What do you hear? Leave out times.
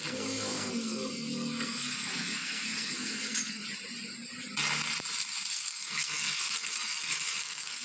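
Stick (arc) welding on a broken truck rear axle housing: the electrode's arc crackles and sizzles steadily.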